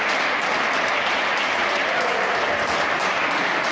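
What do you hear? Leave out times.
Steady applause from many people clapping, with a few voices mixed in.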